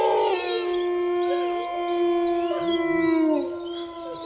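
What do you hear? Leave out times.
Several canines howling together: long, steady wails overlapping with shorter cries that slide up and down in pitch.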